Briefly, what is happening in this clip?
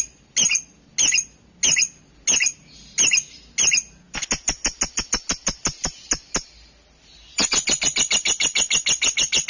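Lovebird ngekek.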